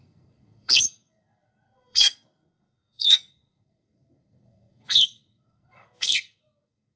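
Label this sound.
myna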